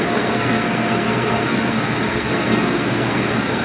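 Steady hum and hiss of a running machine such as a ventilation fan, even throughout, with a faint thin tone in the first couple of seconds.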